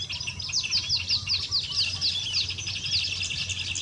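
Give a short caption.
A small-bird lure-call recording playing from an MP3 player: dense, continuous chirping and twittering of many small birds, over a low steady hum.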